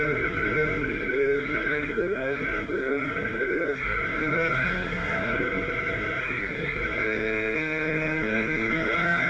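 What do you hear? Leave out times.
Turbocharged Ski-Doo Summit snowmobile engine pulling through deep powder, its pitch rising and falling as the throttle is worked.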